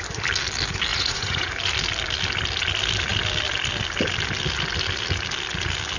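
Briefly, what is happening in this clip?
Hot lard sizzling in a pot of confit duck legs as a leg is lifted out of the fat with wooden tongs.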